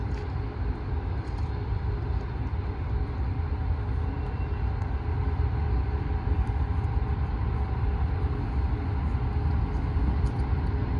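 A railway train running, heard as a steady low drone with a faint steady tone above it, growing gradually louder; a few faint light clicks.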